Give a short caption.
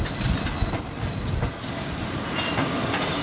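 Loaded coal hopper wagons of a freight train rolling past, their wheels squealing in thin high tones and clattering over the rail joints.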